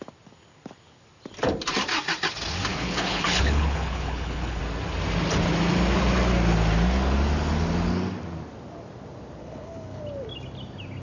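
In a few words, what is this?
car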